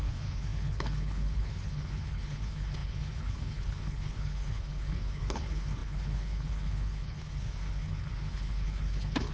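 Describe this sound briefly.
Tennis ball struck by rackets and bouncing on a clay court.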